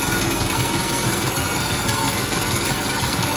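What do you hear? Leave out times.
1968 Cub Cadet 125 garden tractor's single-cylinder Kohler engine idling steadily while it warms up after a cold start.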